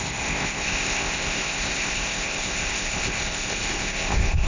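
TopSider hand-pumped vacuum oil extractor at the end of siphoning the engine oil: a steady rushing hiss in the tank as air and the last of the oil are drawn up the tube. The pickup is starting to draw bubbles, the sign that the oil pan is nearly empty.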